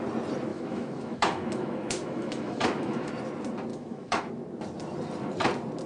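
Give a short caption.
Wooden piston box bellows pumping air into a charcoal forge.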